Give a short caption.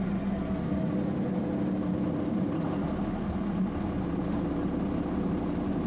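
Caterpillar C13 ACERT diesel engine of a 2009 NABI transit bus running.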